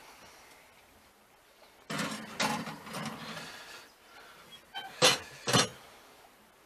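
Oven door worked while a glass baking dish is put in: a clattering noise lasting about two seconds as the door is opened and the dish set inside, then two sharp knocks half a second apart as the door is shut.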